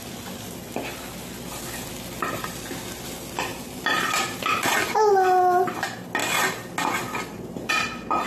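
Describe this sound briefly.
A spoon scraping and knocking against a nonstick frying pan in scattered taps and clicks as fried masala is scraped out of the pan into a pot of yogurt.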